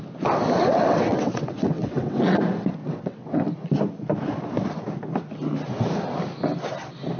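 Handling noise from a tabletop microphone being picked up and moved across a table: rubbing and rustling, then scattered knocks and clicks, the loudest bump about two seconds in.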